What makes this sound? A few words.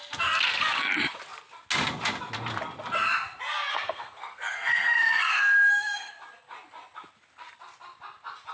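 chicken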